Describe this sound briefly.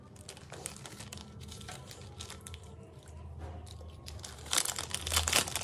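A spoon clicks and scrapes against a glass bowl as the topping is scooped out.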